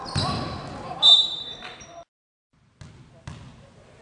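Basketball play on a wooden sports-hall court: a ball bouncing, a sharp high squeak about a second in typical of a shoe on the floor, and a shout of "come on". The sound cuts off abruptly about two seconds in, then faint hall noise returns.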